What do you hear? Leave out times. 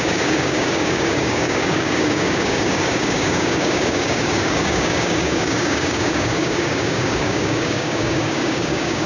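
Steady rushing of a small rocky creek flowing.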